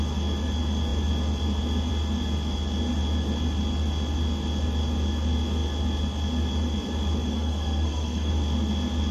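Steady low background hum with a faint high steady whine over it, unchanging throughout.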